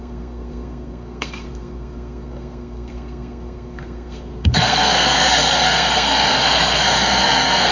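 Low steady hum with a few faint clicks, then a thump about four and a half seconds in and a sudden loud, steady hiss like static.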